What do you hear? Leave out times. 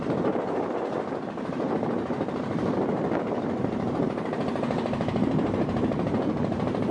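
A boat's engine running steadily under way, a constant low drone with no change in speed.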